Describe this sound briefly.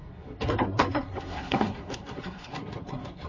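Wire-mesh crayfish pot clattering and rattling as it is hauled aboard with live crays inside.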